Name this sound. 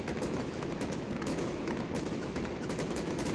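fireworks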